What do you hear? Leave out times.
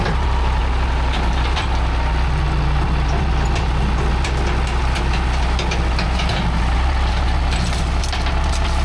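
Tractor engine running under load.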